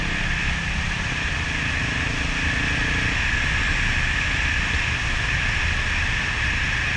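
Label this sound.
motorcycle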